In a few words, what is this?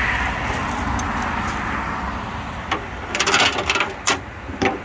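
saw chain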